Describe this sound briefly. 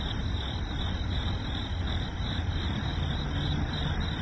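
Steady chorus of crickets, a continuous high pulsing trill, over a low rumble.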